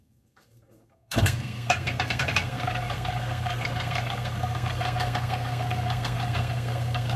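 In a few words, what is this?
slab saw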